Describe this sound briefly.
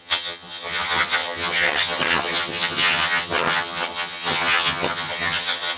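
A deck of Phase 10 playing cards being shuffled by hand: a long run of quick riffling clicks and crackling card flicks.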